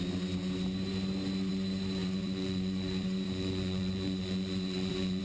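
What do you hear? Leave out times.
RC quadcopter's electric motors and propellers heard from the GoPro mounted on it: a loud, steady hum with a high whine.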